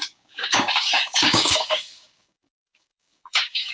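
Paper notebook being handled and written in: a short click, then a second or so of scratching and rustling, and a brief scrape near the end.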